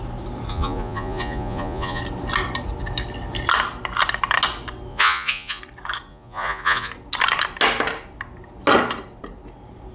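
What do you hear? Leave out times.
Small metal parts clicking and clinking under the hands: a screw and nut being worked off a bolt on a metal post-lamp fixture.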